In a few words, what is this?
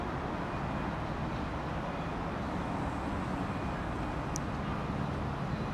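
traffic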